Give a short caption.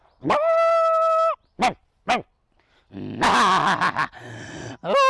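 A man imitating a jackal howling and a dog barking with his own voice.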